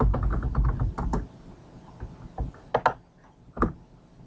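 Computer keyboard typing: a quick run of keystrokes for about a second and a half, then a few single, louder key presses around three and four seconds in.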